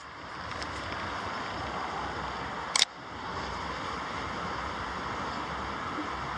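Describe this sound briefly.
Steady outdoor rushing noise of wind and distant traffic, broken by sharp camera clicks.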